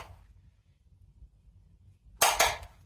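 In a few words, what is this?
makeup brush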